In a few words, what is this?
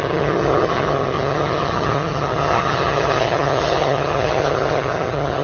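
jet engine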